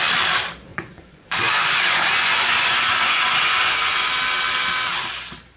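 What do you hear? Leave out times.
TECCPO cordless electric screwdriver running in reverse to back out housing screws.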